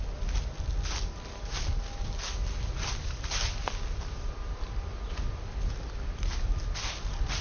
Houliao, Fangyuan Township - Under the tree
The sound of the wind, Foot with the sound of leaves, Dogs barking, Birdsong, Distant factory noise, Little Village, Zoom H6
Fangyuan Township, 寮北巷15號